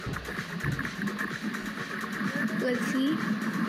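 Water sloshing and churning around an action camera at surface level in the surf as a wave breaks, with a faint voice about three seconds in.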